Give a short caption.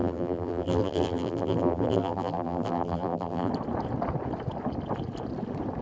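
Rushing wind noise on the microphone and the rolling crunch of moving along a dirt and gravel trail.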